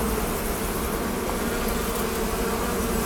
Pirovac, Makirina Hill, Kroatien - Bees on Ivy
Walking on Makirina hill. On a stone wall covered with blooming ivy a swarm of bees gathered. In the background some birds, crickets and a barking dog.